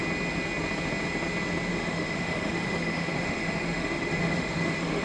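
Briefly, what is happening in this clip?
Steady drone of a news helicopter's engine and rotor, heard from on board, with a constant high whine over it.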